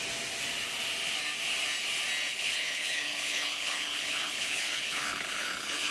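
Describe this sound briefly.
Handheld power grinder running continuously against the sheet metal of a car's rear quarter panel: a loud, steady grinding whine.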